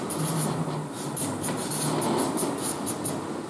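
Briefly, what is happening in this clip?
Marker pen writing on flip-chart paper.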